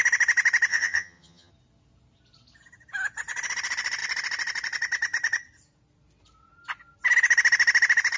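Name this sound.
laughingthrush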